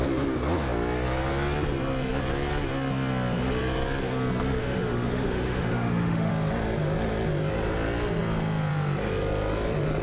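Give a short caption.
Sport quad bike's engine accelerating hard through the gears.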